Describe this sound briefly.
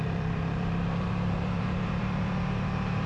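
Ducati Streetfighter V2's 955 cc V-twin running steadily under way, its pitch drifting slowly up and down.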